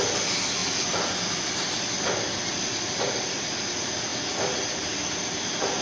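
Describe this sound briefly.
Film slitting and rewinding machine running at speed: a steady whirring hiss from the film web and rollers.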